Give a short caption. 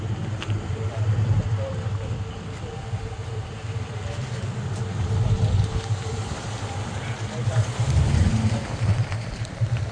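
A car engine running with a steady, uneven low rumble, with faint voices in the background.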